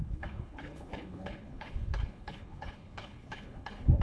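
Rapid, even ticking, about five ticks a second, over a low rumble.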